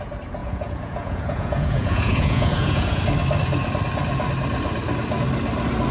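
Motorcycle engine running with a low, uneven rumble that grows louder and fuller about two seconds in. It cuts off abruptly near the end into a man singing.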